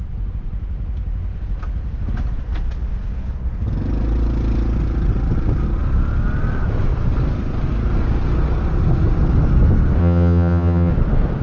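Small single-cylinder Honda Cub 125 motorcycle engine and exhaust running as the bike rides along, with wind on the microphone. About four seconds in the engine gets louder as the bike pulls harder, and stays up to the end.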